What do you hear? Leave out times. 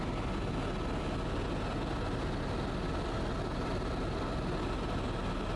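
Helicopter engine and rotor noise heard from inside the cabin in flight: a loud steady drone with a few constant whining tones.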